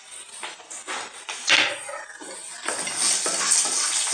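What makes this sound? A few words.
frying onions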